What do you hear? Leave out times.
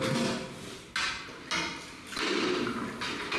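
A paddle stirring half-thawed raw milk in a stainless steel pot.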